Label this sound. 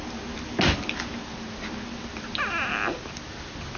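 puppy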